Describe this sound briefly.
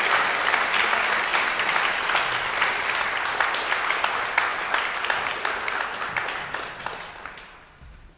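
Audience applauding.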